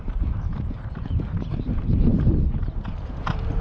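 Hoofbeats of ridden racehorses cantering on a sand track: a quick, steady run of dull thuds.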